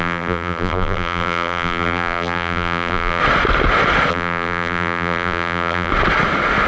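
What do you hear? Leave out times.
Skis scraping and hissing over packed snow during a downhill run, with wind rushing over the action camera's microphone.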